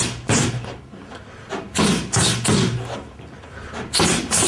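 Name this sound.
boxing gloves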